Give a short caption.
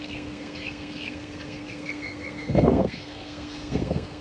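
Outdoor ambience.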